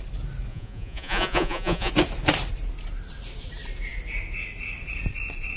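Banana leaves rustling and crackling close to the microphone, with a dense run of crisp rustles from about one to nearly two and a half seconds in. A thin, steady high-pitched call or chirp follows for about two seconds near the end.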